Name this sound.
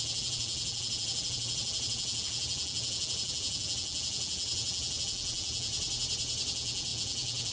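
animal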